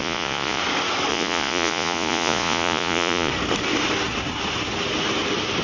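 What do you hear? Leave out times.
Steady rumble of skate wheels rolling fast over rough asphalt, mixed with wind buffeting the microphone.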